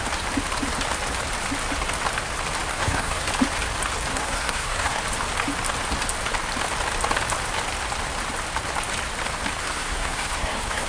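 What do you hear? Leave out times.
Steady rain falling on several kinds of surfaces, with scattered louder drops landing close by.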